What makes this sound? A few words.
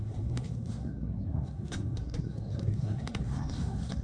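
rustling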